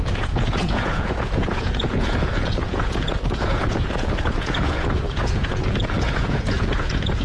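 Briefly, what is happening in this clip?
Wind rushing over the microphone of a camera worn by a runner on the move, with a patter of footfalls on wet asphalt.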